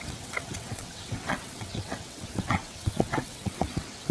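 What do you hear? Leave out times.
Hoofbeats of a barefoot horse, its shoes just taken off, under a rider on hard, uneven grass ground: a faint, steady run of low thuds.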